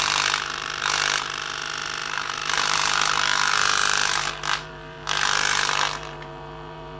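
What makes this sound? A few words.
hand rubbing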